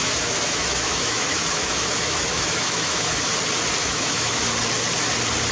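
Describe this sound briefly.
Small waterfall cascading over rocks into a pool: a steady, unbroken rush of water.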